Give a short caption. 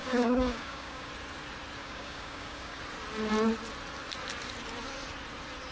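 Honeybees humming steadily around an open, crowded hive.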